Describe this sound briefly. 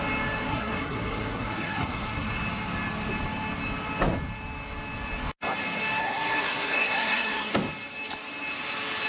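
Gleaner S77 combine harvester running steadily, a constant machine whine over engine noise, with low wind rumble on the microphone.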